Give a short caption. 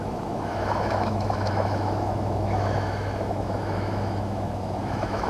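Fishing kayak under way on calm water: soft, uneven water sounds along the hull over a steady low hum.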